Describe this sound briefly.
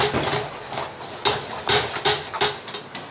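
Milk poured onto hot ghee-roasted flour and sugar in a kadai, hissing loudly at once.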